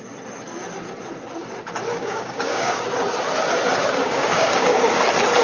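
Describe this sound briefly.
OO-gauge model train running on the layout.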